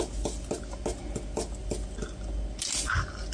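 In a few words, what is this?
measuring spoon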